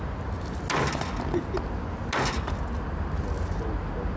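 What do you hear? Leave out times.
Rubidium metal reacting with water.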